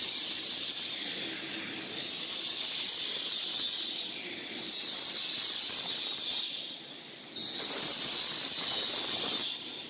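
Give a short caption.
Power tool grinding metal in a fabrication shop.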